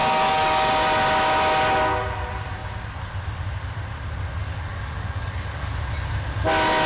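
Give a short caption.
Horn of a BNSF GE Dash 9-44CW diesel locomotive sounding a chord in a series of long blasts.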